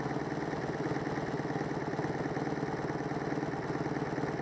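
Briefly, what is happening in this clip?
Motorcycle engine idling steadily at a standstill.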